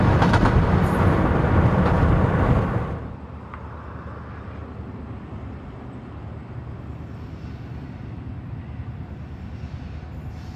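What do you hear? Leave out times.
Container freight train's wagons clattering past a car driving alongside, in a loud steady roar of wheels, road and wind noise with rapid clicks of wheels over the rail joints.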